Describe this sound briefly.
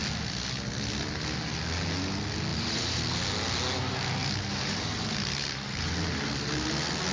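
Engines of several demolition-derby compact cars running and revving together, loud and continuous, their pitches rising and falling over one another.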